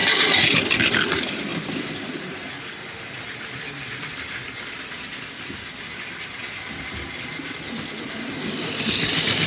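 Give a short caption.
Battery-powered Plarail toy trains running on plastic track, their small motors whirring and the cars clattering over the rail joints.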